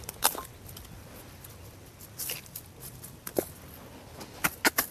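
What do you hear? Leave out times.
Hand hoe chopping and scraping into dry sandy soil to cut out weed grass by the roots: irregular sharp strikes, some in quick clusters.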